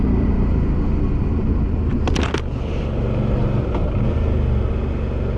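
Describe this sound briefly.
Motorcycle engine running under way, with a steady rush of road and wind noise.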